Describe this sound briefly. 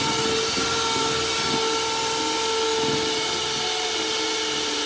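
Electric hand mixer running steadily, its beaters whipping eggs and sugar into a thick batter in a bowl.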